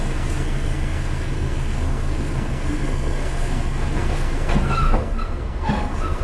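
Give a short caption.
Passenger train running, heard from on board: a steady low rumble of wheels and running gear on the rails.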